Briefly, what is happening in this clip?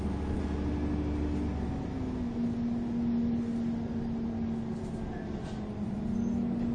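Dennis Trident 2 double-decker bus's diesel engine heard from inside the saloon.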